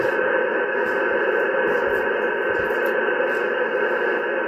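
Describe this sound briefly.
Yaesu FT-710 transceiver's speaker giving a steady hiss of interference noise on upper sideband in the 10-metre band.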